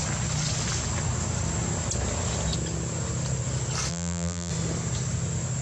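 A motor engine running steadily, a low rumble with a faint hum that settles in about halfway through.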